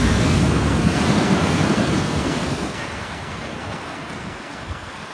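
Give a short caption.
Ocean surf.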